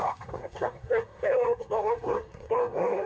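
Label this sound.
dog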